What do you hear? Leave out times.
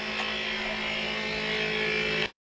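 Taig CNC mini mill running a profile cut: a steady machine whine with several held tones from the spindle and stepper motors.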